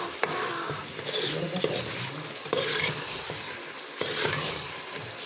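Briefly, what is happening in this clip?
Chicken karahi sizzling and bubbling in a metal pot while a metal ladle stirs and scrapes through it. There is a steady frying hiss.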